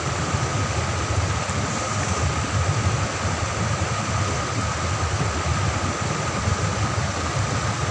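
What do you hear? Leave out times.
Steady rushing of water from a small weir and rocky stream, with a faint steady high tone running through it.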